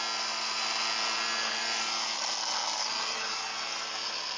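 Fan motor of a toy hover soccer ball running steadily as the disc floats and slides over a tile floor, a pretty noisy whir that sounds like a lawnmower.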